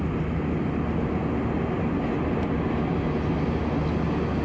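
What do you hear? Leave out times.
Airbus A319 cabin noise in flight: a steady, loud drone of jet engines and rushing air.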